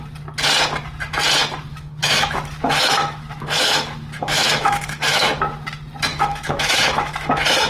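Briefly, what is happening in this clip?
A hook tool cutting a wooden bowl blank on a foot-powered pole lathe: a rasping cut on each downstroke of the treadle.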